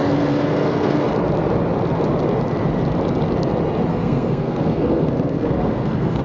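Motorcycle ridden at a steady cruise: heavy wind rush over the bike-mounted camera's microphone, with the Suzuki RG500's two-stroke square-four engine running at constant revs underneath.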